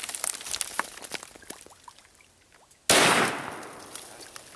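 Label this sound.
rifle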